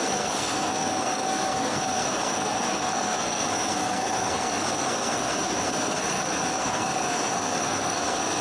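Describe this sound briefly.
CNC turning machine running a cut under flood coolant: a steady rush of spraying coolant and machining noise with two constant whines from the spindle and tooling, one mid-pitched and one high.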